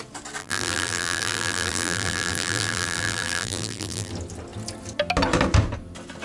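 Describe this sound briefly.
Kitchen tap running into a stainless steel sink, water splashing through a plastic colander of squid pieces.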